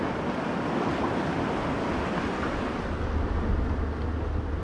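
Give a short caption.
Fast river water rushing steadily over rocks, the river running high with runoff.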